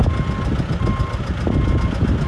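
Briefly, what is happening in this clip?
John Deere 310G backhoe loader on the move: its diesel engine running under the steady, evenly repeating beep of the backup alarm, with irregular knocks and rattles from the machine.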